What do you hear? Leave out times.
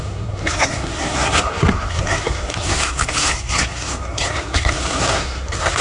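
Heavy cotton canvas of a bell tent being pulled and unrolled by hand: scattered rustles, scrapes and soft bumps of the fabric.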